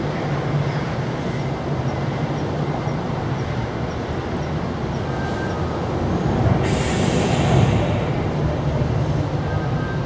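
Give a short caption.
Steady low mechanical hum and rumble.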